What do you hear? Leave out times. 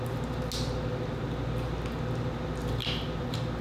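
Cooked king crab leg shell being pulled apart by hand.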